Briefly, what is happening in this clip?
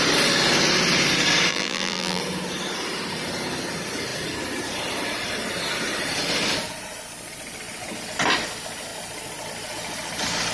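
Nissan Almera N16's 1.8-litre QG18 four-cylinder petrol engine running.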